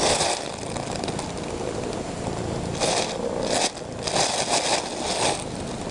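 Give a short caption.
Thin plastic shopping bag crinkling and rustling as a cat shifts about inside it, in three bursts.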